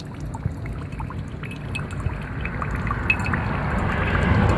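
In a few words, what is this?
dripping water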